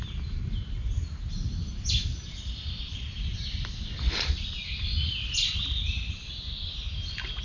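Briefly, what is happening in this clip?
Birds chirping and calling, with a few sharp rising calls scattered through, over a steady low rumble.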